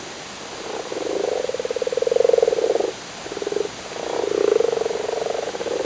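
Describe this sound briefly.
Male common frogs croaking in a spawning chorus, a sign of frogs actively breeding.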